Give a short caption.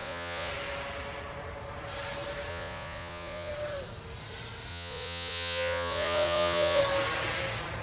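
Twin electric ducted fans of a Freewing MiG-29 RC jet whining steadily in flight.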